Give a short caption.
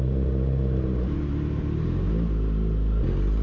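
Kawasaki Ninja motorcycle engine running at low revs while the bike rolls slowly.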